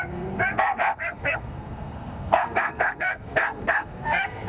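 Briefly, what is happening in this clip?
Jack Russell terriers yapping at cattle in rapid volleys of short, sharp barks, with brief pauses between the volleys.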